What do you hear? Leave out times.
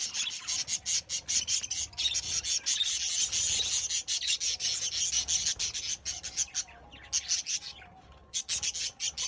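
A flock of budgerigars chattering: a dense, continuous stream of rapid high chirps with a few brief lulls.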